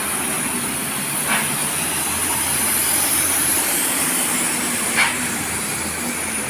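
Heavy trucks' diesel engines running steadily as they pass, with two brief sharp sounds about three and a half seconds apart.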